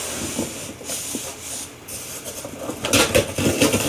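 Cardboard shipping box being handled quietly, then, about three seconds in, tape and paper ripping as it is pulled off the box to open it.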